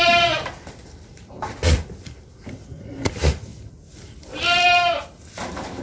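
Goats bleating: three long wavering bleats, the last one fainter, with a couple of dull thumps between them around the pen.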